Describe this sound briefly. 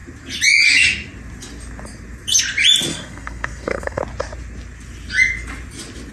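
A young lovebird chirping in short, high calls, about five of them.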